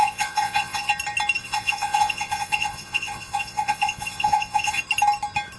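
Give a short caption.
Bells worn by a herd of goats clanking irregularly as the animals walk, a steady jangle of many strikes with a couple of brief lulls.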